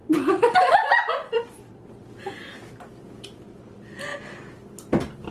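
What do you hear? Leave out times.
Two girls laughing.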